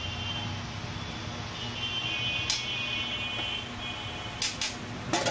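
Sharp clinks of kitchen utensils, with a brief clatter of knife work about five seconds in, over a steady background hum.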